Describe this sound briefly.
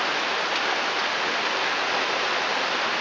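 Pouring rain falling steadily: an even, unbroken hiss.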